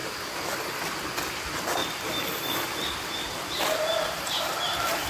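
Footsteps crunching on dry leaf litter, a few separate steps, and from about two seconds in a bird's short high chirps repeating about three times a second over a steady background hiss.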